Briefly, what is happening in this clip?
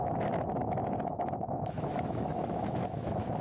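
Storm wind buffeting the microphone over rough sea breaking against a seawall.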